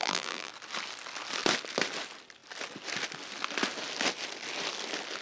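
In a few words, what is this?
plastic bag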